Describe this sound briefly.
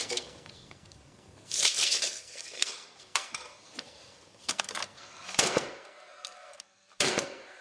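Carpentry handling noise: a wooden stud being knocked and tapped into place in a window frame, with many irregular sharp knocks and thuds and scraping of lumber in between.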